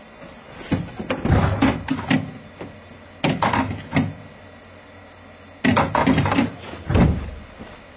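Knocks and thuds of a door or cupboard being handled, in three short bunches about a second in, three and a half seconds in, and six seconds in.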